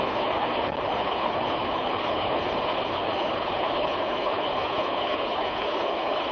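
Steady road noise of a moving vehicle: an even rush with no distinct knocks, tones or voices.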